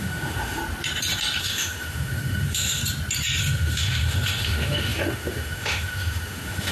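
Scattered light metallic clinks and taps as a piston and connecting rod are worked down into a Ford flathead V8 block, the rod's big end meeting the crankshaft journal.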